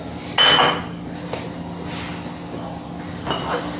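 A china teacup set down on a stone countertop with one sharp clink about half a second in. Then a spoon mixes flour into batter in a plastic bowl with soft scraping and a few light knocks near the end.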